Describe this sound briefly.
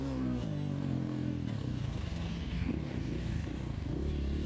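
Enduro motorcycle engine being ridden hard, its pitch rising and falling again and again as the throttle is opened and closed.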